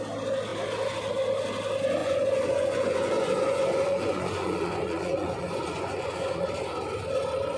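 Wheat thresher running steadily, driven by a Massey Ferguson 240 tractor's diesel engine: a loud, even machine hum with a constant whine.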